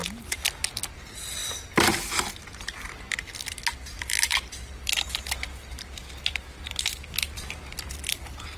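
Cooked lobster shell being cracked and pulled apart by hand and bitten into: a scatter of crackles, clicks and crunches, with a louder crack a little over one and a half seconds in. A steady low hum runs underneath.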